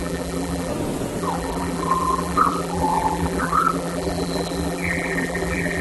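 Wild birds whistling faintly over a steady hiss: a string of low whistled notes that slide down and up, then a short high falling note and two brief doubled notes.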